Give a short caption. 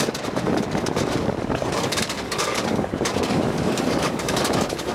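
Open-sided Land Rover Defender driving over a rough, rocky dirt track: the engine running under a constant clatter of the body and fittings jolting, with wind buffeting the microphone.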